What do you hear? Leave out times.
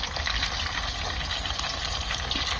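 Marinated, batter-coated chicken pieces deep-frying in hot oil in an aluminium karahi, with a steady sizzle full of sharp crackles and pops as pieces are dropped in and stirred.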